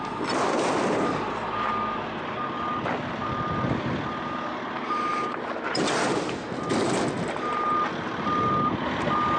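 Vehicle reversing alarm beeping, a short high tone repeated about twice a second, over a background of engine noise. Two louder bursts of rushing noise come about half a second in and again about five and a half seconds in.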